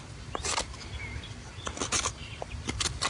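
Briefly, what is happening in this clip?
Knife blade shaving a cedar stick.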